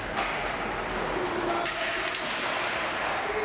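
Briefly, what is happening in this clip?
Ice hockey play in an indoor rink: sticks and puck clacking and thudding against the ice and boards, with players and onlookers calling and shouting in drawn-out cries that echo around the hall.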